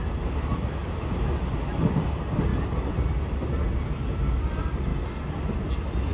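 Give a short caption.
Steady low rumble and light clatter of a train running, heard from inside the carriage of the Rokumon, a converted Shinano Railway 115-series electric train.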